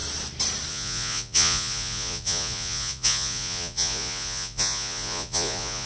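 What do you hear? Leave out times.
Air spray gun spraying a clear nano coating onto a headlight lens.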